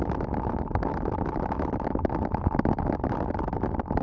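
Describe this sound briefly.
Steady wind noise on an action camera's microphone as a mountain bike rides a gravel road at about 30 km/h, with tyres rolling on loose gravel underneath. A steady tone just under 1 kHz runs through it.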